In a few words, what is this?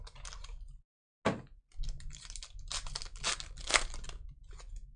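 card pack wrapper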